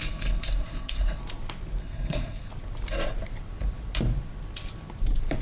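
Small accessories and packaging being handled: scattered light clicks and taps, with a few sharper knocks, more of them together near the end.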